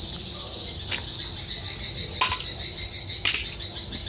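Three sharp plastic clicks as a USB tester is handled and pushed into a USB power adapter, the second and third loudest, over a steady high-pitched whine.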